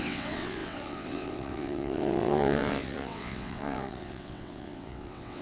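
Sport motorcycle engine revving up hard and dropping back again several times as the bike accelerates out of and slows into tight cone turns, with a lower, steadier stretch a little before the end.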